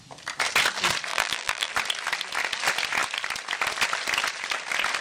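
Audience applauding: hand claps start about half a second in and quickly build into dense, sustained applause.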